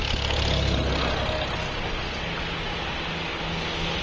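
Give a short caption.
Vintage farm tractor engines running as a line of tractors goes past one after another, each engine growing louder as it comes close, over a steady rushing noise.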